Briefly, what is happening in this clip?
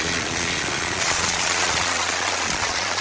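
Steady rushing noise of a swollen river in flood under rain.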